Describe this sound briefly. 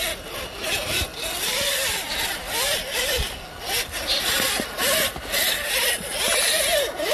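1/8-scale RC rock crawler working over rock: its small electric motor and gears whine, rising and falling with the throttle, while the tyres and chassis scrape, click and clatter against the stone.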